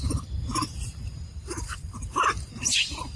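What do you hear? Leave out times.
Young macaques giving scattered short squeaks and chirps.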